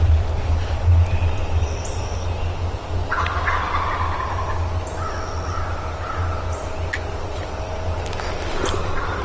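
Osceola wild turkey gobblers gobbling: one rattling, falling gobble about three and a half seconds in and another near the end.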